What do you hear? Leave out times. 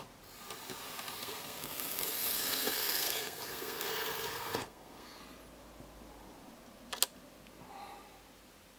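H0e narrow-gauge model train running on track: the small electric motor of a Wengernalpbahn HE 2/2 model locomotive whirring, with the wheels rattling on the rails. It swells and fades in turn as the train goes round the layout.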